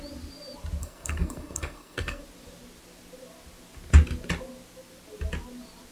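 Computer keyboard and mouse clicks: a scattering of short, light key and button presses, the loudest a little over four seconds in.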